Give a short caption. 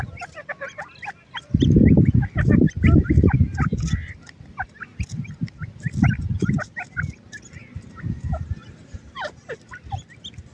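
Grey francolins foraging, with many short, high chick peeps scattered throughout and a few bursts of low rumbling.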